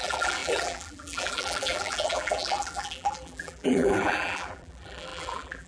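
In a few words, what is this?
running water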